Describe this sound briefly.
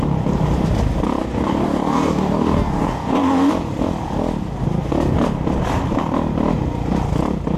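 Kawasaki KX450F four-stroke single-cylinder dirt bike engine being ridden on a trail, its pitch rising and falling over and over as the throttle is rolled on and off.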